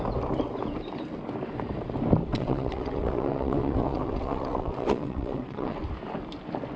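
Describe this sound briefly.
Mountain bike rolling over a dirt singletrack: a steady rumble of tyres on the trail and wind on the microphone, with scattered rattles and knocks from the bike over roots and bumps.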